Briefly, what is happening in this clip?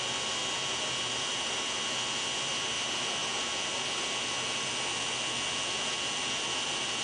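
Steady machinery noise: a constant rushing hum with a steady high whine running through it.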